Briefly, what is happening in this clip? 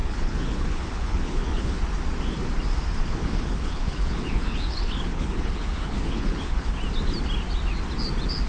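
Relaxation white-noise mix: a steady rushing noise bed, heaviest in the low end, blended with water gurgling and garden birds chirping.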